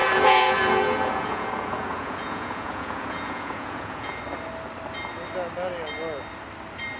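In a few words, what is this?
train horn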